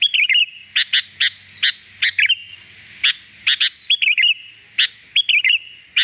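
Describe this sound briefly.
Sooty-headed bulbul (kutilang) singing hard: a dense, almost unbroken stream of short bubbling whistles and chirps, phrase after phrase with only brief gaps.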